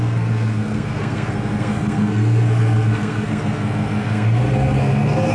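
Pickup truck engine running at low revs while the truck reverses slowly, growing louder as it comes closer.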